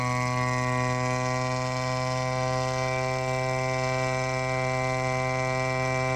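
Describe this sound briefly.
Unmanned agricultural spraying helicopter starting up.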